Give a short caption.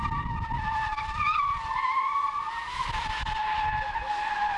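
A sedan doing donuts, its tyres screeching in a long, wavering squeal over the engine's low rumble.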